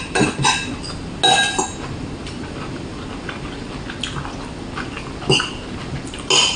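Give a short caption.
Metal spoon clinking against ceramic plates and bowls while eating: scattered short, sharp clinks.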